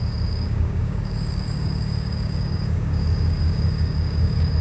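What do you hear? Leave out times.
Steady low rumble of motor traffic.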